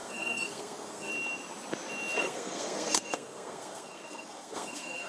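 Door-closing warning beeps of a DB Class 425 S-Bahn electric multiple unit: six short high beeps about once a second, warning that the open doors are about to close. Station background noise runs under them, with a few sharp knocks, the loudest about two and a half seconds in.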